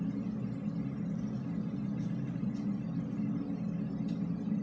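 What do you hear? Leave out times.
Steady low drone of background noise inside a drainpipe, with a few faint ticks and no air horn blast standing out above it.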